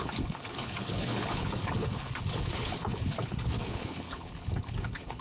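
Building-site hand work: a rough scraping clatter with many scattered sharp knocks.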